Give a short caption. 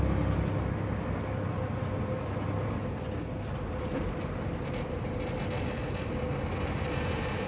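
Steady engine and road noise inside a truck's cab while driving on a freeway.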